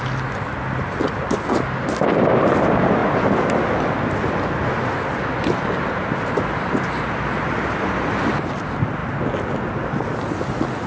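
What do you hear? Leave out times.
Firecrackers going off: scattered sharp cracks.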